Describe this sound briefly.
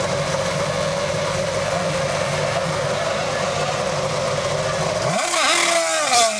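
IndyCar's Honda V8 running at a steady idle in the pit box.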